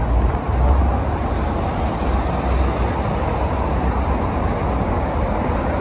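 Outdoor background noise: a steady hiss with a low rumble that swells in gusts, loudest about half a second in.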